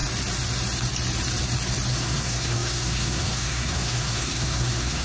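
Pork chops sizzling steadily on a flat griddle over a gas stove, fat hissing as they sear.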